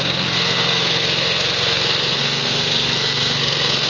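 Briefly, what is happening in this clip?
The 6 HP Tecumseh H-60 single-cylinder engine of a 1967 Wheel Horse Lawn Ranger garden tractor runs steadily at an even speed while driving a 32-inch snowthrower.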